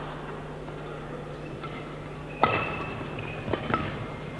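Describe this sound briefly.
Badminton rally: sharp racket strikes on the shuttlecock.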